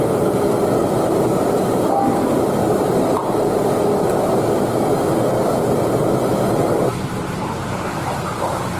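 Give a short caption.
Steady roar of a restaurant gas wok burner under a wok of simmering curry.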